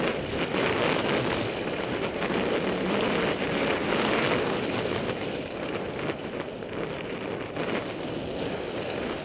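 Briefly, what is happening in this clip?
Mountain bike riding fast down a rough dirt woodland trail, heard from a helmet-mounted camera: steady tyre noise over dirt and leaves with wind buffeting the microphone, and frequent small rattles and knocks as the bike hits bumps.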